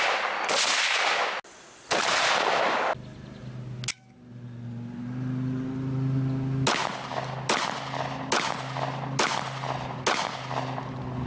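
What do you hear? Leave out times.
Gunshots from several firearms, each a sharp crack with a long echoing tail.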